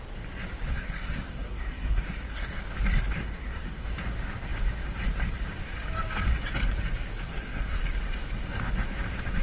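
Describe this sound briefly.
Mountain bike descending a dirt forest trail, heard from a helmet-mounted microphone: wind rumbling over the microphone and tyres rolling on dirt.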